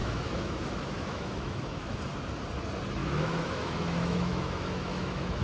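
Street traffic: a motor vehicle engine running close by, its pitch rising a little about three seconds in, over steady street noise.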